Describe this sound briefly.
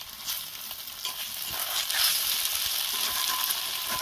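Paneer cubes sizzling in hot oil in a black iron wok: a steady frying hiss, with a few short scrapes and taps as a spatula turns the pieces.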